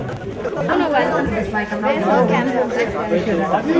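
Several people talking at once: unclear chatter.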